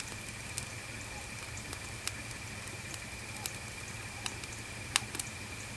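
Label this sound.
campfire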